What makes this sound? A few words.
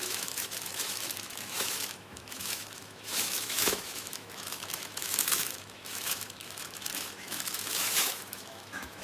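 plastic bag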